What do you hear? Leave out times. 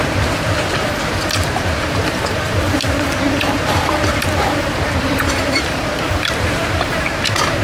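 Eating sounds from a whole roasted chicken: meat and crisp skin torn apart by hand and chewed, heard as scattered short, sharp clicks and smacks over a steady background hiss.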